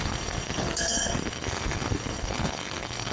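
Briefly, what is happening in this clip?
Clinks and taps of a utensil against a food chopper's bowl and a plate as the ground contents are scraped out.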